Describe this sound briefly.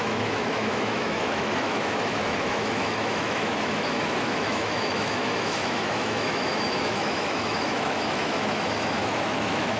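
Steady, loud running noise of a french fries production line: the large axial fans blowing air over the fries on the mesh conveyor, together with the line's machinery, with a low hum underneath.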